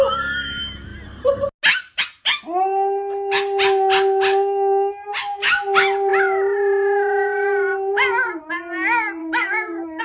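Huskies howling: a few short yelps, then one long steady howl held for several seconds, followed by a husky puppy's shakier, wavering howls that slide down in pitch and stop near the end.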